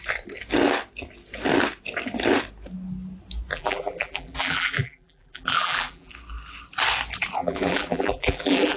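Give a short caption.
Close-miked biting and chewing of candies and jelly sweets: a long run of sharp, crunchy bites, some quickly repeated, with longer stretches of chewing in between.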